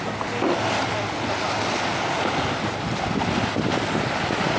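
Steady wind and surf: small waves washing against the shore rocks and pier, with wind on the microphone and a few faint short knocks.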